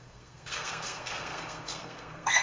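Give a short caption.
Pet parrot calling.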